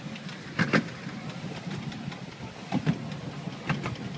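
Ride-on miniature railway train running along its track: a steady low rumble of wheels on rail, broken by a few short sharp clacks.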